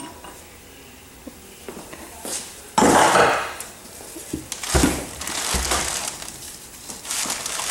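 Hammer blows tapping on a 1973 Honda CB450's aluminium crankcase to split the two halves apart, with metallic knocks and clatter. The loudest strike comes a little after two and a half seconds in, and several more follow near the middle and end.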